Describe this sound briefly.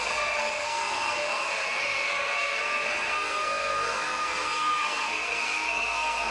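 Ryobi circular saw ripping a long wooden board lengthwise to width, a loud steady high whine of the blade in the cut.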